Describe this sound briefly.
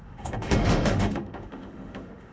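A lorry door opened and slammed shut.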